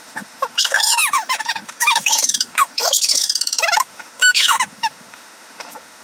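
Two people laughing hard in high, squealing bursts, dying away about four and a half seconds in.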